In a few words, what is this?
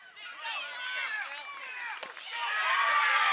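baseball bat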